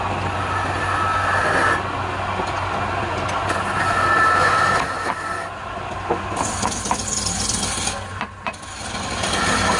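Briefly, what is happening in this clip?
Metal lathe chuck being tightened with a T-handle chuck key onto a square wooden blank.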